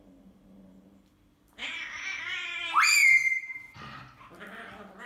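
A dog and a tabby cat play-fighting, with faint low sounds, then a rough vocal outburst about one and a half seconds in. About two and a half seconds in comes the loudest sound, a cry that rises sharply in pitch and holds for most of a second, followed by quieter yips and scuffling noises.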